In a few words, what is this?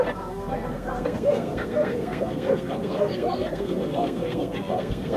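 dog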